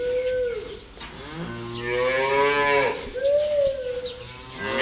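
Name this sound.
cow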